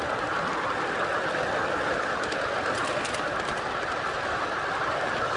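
5-inch gauge Ajax live steam locomotive running along the track, a steady rushing run of engine and wheel-on-rail noise, with a few light clicks about halfway through.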